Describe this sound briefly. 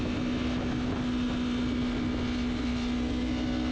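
Sport motorcycle engine running steadily under way, heard from the rider's seat.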